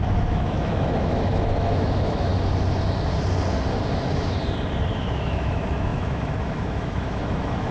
neoscenes: I-5 rest area
CA, USA, 28 July 2010